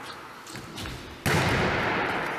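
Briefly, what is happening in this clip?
A volleyball being bounced and struck.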